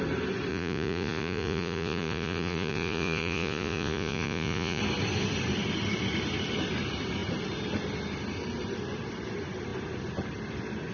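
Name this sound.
train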